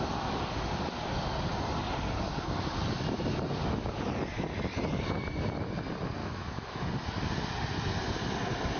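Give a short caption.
Racing karts running past on a rain-soaked track: a loud, steady wash of motor noise and wet-tyre spray.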